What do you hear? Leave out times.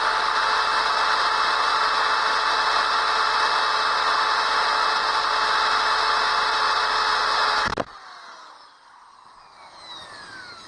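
Power drill boring a hole through a chopping board.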